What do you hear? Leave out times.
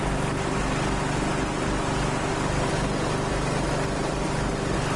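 Engine running steadily at a constant speed on a water-based fuel mixture, which its makers claim is 99% water.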